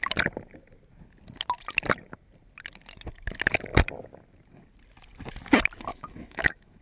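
Water sloshing and gurgling over a submerged camera housing, in irregular loud bursts. Near the end it gives way to a steadier hiss as the camera comes up out of the water.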